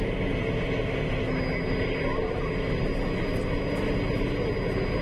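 Old Scania truck's diesel engine running steadily as the truck rolls slowly along, heard from inside the cab as a loud, even drone.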